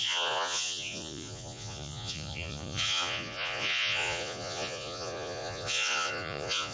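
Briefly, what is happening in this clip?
Spatula stirring and scraping a thick, simmering prawn curry in a cast-iron kadai.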